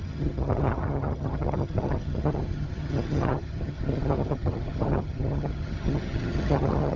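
LeeBoy 8515B asphalt paver's diesel engine and the dump truck feeding it running together: a steady low rumble with irregular rushing noise swelling over it.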